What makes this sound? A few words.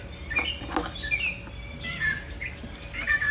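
embroidery needle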